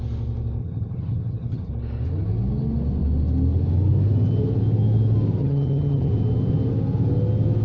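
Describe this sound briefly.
2003 New Flyer D40LF diesel bus engine idling from inside the cabin.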